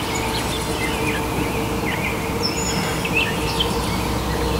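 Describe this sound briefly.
Birds chirping in many short, scattered calls over a faint steady hum.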